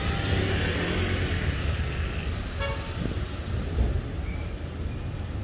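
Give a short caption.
City street traffic.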